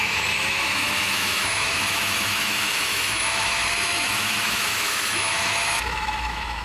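Electric grinder spinning up with a rising whine and running steadily as it dresses the bent metal sealing plate of a diesel fuel filter flat, so the seal will not suck air. It is switched off a little over five and a half seconds in and winds down.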